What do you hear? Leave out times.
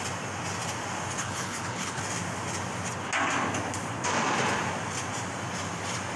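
CNC laser cutting machine cutting a decorative pattern in steel sheet.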